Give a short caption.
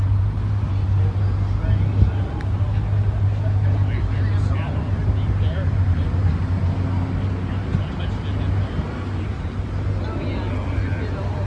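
Steady low hum of an idling vehicle engine, with faint talking.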